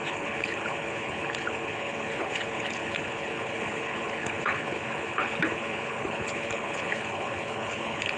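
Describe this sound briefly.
Eating utensils clinking against a bowl of noodle soup.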